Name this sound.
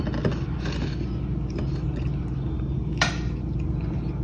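clicks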